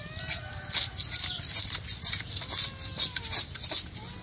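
Quick, irregular scraping and clicking strokes of a knife working over a fish, typical of scaling it, with farm animals calling in the background.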